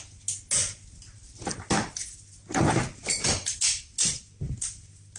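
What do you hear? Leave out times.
Socket ratchet clicking in short bursts.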